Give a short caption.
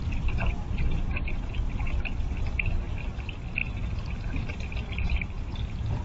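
Thin stream of water from a garden bird-bath fountain trickling and splashing steadily into the water of its concrete basin.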